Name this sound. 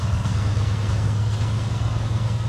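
diesel locomotive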